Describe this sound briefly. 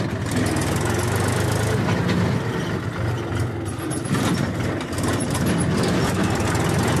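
Tractor's diesel engine running steadily as the tractor drives along a dirt track, with a few brief knocks.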